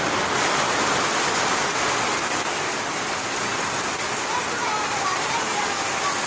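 Heavy rain falling steadily on a concrete yard, with a stream of runoff pouring off the roof edge and splashing onto the ground.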